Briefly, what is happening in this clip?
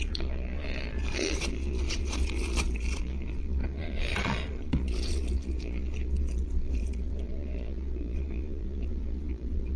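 Close-miked chewing and crisp lettuce leaves rustling and tearing in the hands, with a few sharp clicks scattered through, over a steady low hum.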